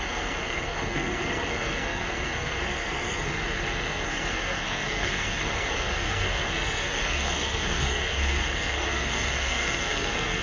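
Steady city street background noise, mostly the even hum of traffic, with a low rumble that swells a couple of times and a single sharp click near the end.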